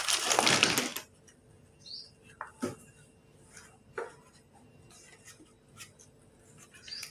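Slate pencils tumbling out of a cardboard box onto a paper plate, a clattering rustle for about the first second. Then come a few scattered light clicks of the sticks being moved. Near the end there is rustling as the next cardboard pencil box is torn open.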